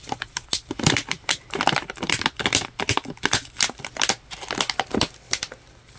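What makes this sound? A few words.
plastic packaging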